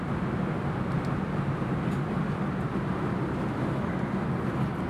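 Steady low cabin noise of an airliner in flight: the constant rumble of engines and rushing air inside the passenger cabin.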